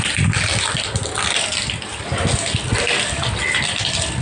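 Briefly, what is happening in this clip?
A steady stream of water gushing down and splashing irregularly onto a wet concrete floor.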